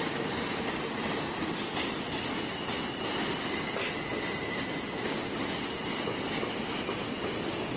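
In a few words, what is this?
subway train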